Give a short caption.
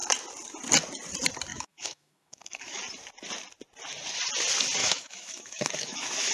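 Someone forcing a way on foot through dense conifer branches and dry undergrowth: branches brushing and swishing against clothing and the camera, with irregular twig snaps and crackling steps.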